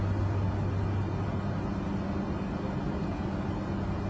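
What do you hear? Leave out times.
Steady drone of a small plane's engine heard from inside the cabin.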